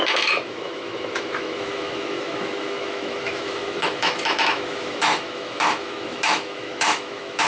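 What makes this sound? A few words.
hammer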